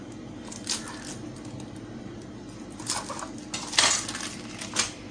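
A knife slicing a cheese slice into strips on a wooden chopping board, with a few short taps and scrapes, the longest about four seconds in. A steady low hum runs underneath.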